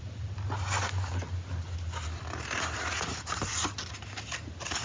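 Pages of a picture book being turned by hand, the paper rustling in a series of short crinkly bursts starting about half a second in.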